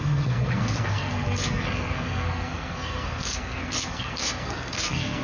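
A small hand blade scraping and peeling ginger root, in short sharp clicks spaced irregularly, about eight in all. Small birds chirp briefly in the background.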